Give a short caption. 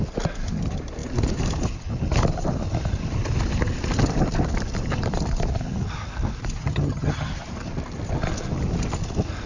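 YT Jeffsy full-suspension mountain bike riding fast down a woodland dirt singletrack: tyre roar on dirt and roots, with constant irregular rattles and knocks from the bike over the bumps. Wind buffets the microphone.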